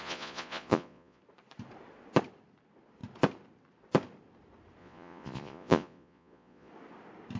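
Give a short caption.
A steyrFire Party Power 207 consumer firework battery firing shot after shot.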